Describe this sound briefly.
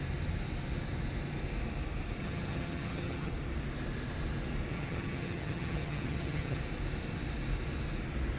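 Car being driven on a snow-covered road, heard from inside the cabin: a steady rumble of engine and tyre noise.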